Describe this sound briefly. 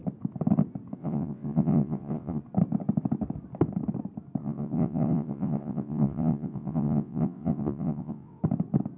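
Fireworks finale barrage.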